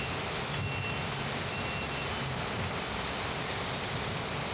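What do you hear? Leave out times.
Tram door-closing warning beeps.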